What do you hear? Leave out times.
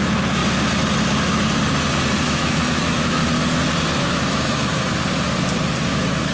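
Kubota diesel tractor engines running steadily under load as they drive rotary tillers through a flooded paddy, a low hum under a steady hiss.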